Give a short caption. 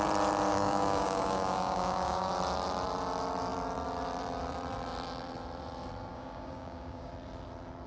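The twin piston engines of a Douglas C-47-type vintage transport plane flying past.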